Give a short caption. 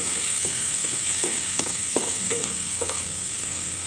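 Sliced onion, garlic and dried red chillies sizzling in hot oil in a metal karai, with a steady hiss. A spatula scrapes and knocks against the pan in short strokes as it stirs.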